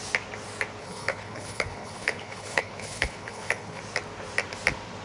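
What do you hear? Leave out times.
NYX Bare With Me setting spray's pump-mist bottle spritzed at the face again and again.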